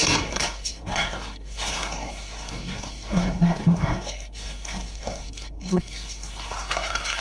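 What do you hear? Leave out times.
Dishes being washed by hand at a sink: plates, glasses and a ladle clinking and clattering against each other and a stainless steel tray, with tap water splashing. It goes in irregular knocks, with a few louder bursts of splashing and clatter spread through.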